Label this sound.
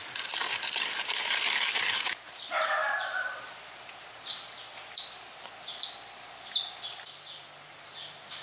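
birds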